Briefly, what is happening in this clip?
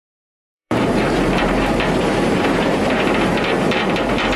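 Small mine tour train riding through a rock tunnel.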